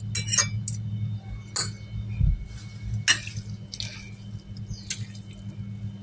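Utensils clinking against dishes: a handful of short, sharp taps spread irregularly over several seconds, over a low steady hum.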